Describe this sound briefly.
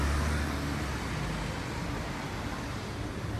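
Road traffic passing close by.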